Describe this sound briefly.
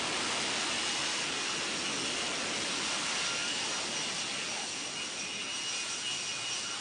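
F-35B jet engine and lift fan in vertical-flight mode: a roar that grows steadily louder as the jet closes in, with a whine sliding down in pitch.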